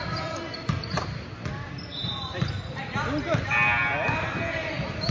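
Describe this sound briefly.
Youth basketball game in a large gym: a basketball dribbling on the hardwood court, sneakers squeaking now and then, and spectators talking and calling out, all echoing in the hall.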